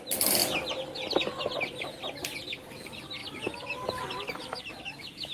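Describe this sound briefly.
Polish chicken chicks cheeping.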